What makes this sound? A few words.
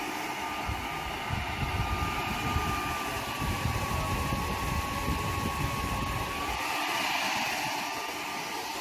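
hair dryer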